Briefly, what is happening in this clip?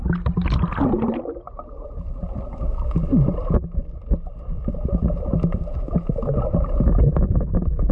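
Muffled underwater rumble and gurgling, heard through an action camera's waterproof housing.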